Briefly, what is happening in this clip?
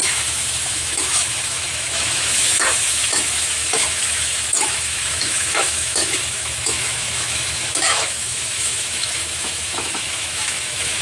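Shrimp sizzling in hot oil in a wok while a metal spoon stirs them, with sharp clinks and scrapes of the spoon against the pan.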